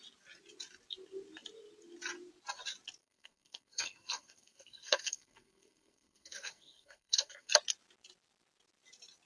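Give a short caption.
Gray squirrel feeding right at the microphone: faint, irregular runs of small sharp clicks and crunches as it cracks and gnaws its food, with short silent gaps between runs.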